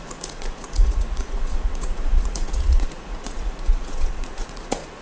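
Typing on a computer keyboard: a quick run of key clicks, with a low rumble underneath from about a second in.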